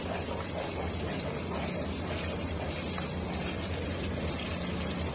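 Wet spice mixture sizzling in hot oil in a non-stick pan as a spatula stirs it: a steady hiss, with a faint low hum beneath.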